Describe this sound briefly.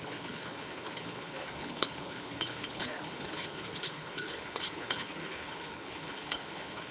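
A metal spoon clicking and scraping against a plate as red chilli and turmeric powder are scraped off.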